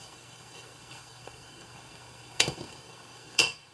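Cabbage, bacon and smoked sausage frying in a pot, a steady low sizzle, with two sharp knocks about a second apart near the end as the cooking utensil strikes the pot.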